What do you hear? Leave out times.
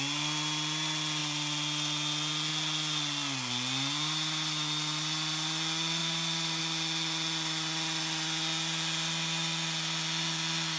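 Chainsaw in an Alaskan chainsaw mill running at full throttle while ripping lengthwise through a log. The engine note holds steady.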